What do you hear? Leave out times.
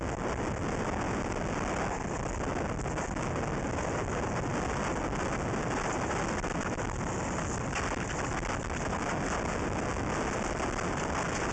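Steady, loud wind rush on the microphone of a camera carried by an inline skater rolling at speed on asphalt.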